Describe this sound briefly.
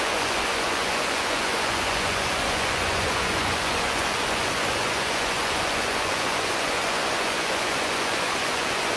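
Heavy rain falling steadily on mango and papaya trees: an even, unbroken hiss.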